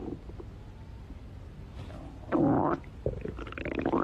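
A man's stomach gurgling in a few croak-like bouts, the loudest about two and a half seconds in, that he likens to frogs croaking in a swamp.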